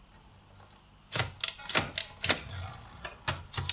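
Manual typewriter keys striking, an irregular run of about ten sharp clacks starting a little over a second in.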